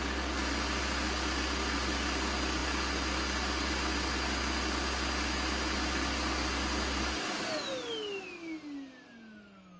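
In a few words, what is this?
vacuum motor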